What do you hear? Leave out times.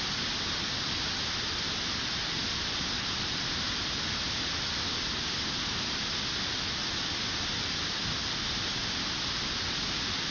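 Steady rush of stream water pouring over a concrete weir.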